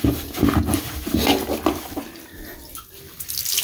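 Wet sponge squelching and splashing as it soaks up the water left in a toilet bowl, in several short strokes. Near the end water starts running and splattering as the sponge is wrung out into a sink.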